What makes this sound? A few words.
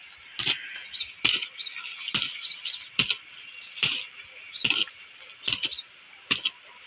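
hoe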